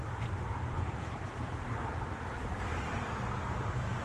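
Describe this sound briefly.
Steady rumble of road traffic.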